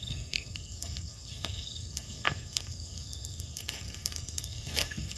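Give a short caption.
Night insects calling: a steady high-pitched drone with a rapid pulsing chirp just below it. Scattered short sharp clicks and crackles sound over it, a few louder ones among them.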